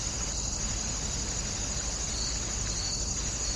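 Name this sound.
insects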